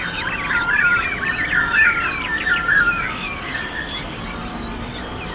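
Many birds calling at once: a dense chorus of overlapping chirps, whistles and squawks, with a rapid repeated high chirping above it.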